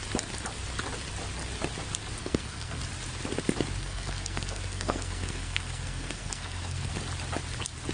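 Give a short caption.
Steady rain falling, a constant hiss with many individual drops tapping close by at irregular moments.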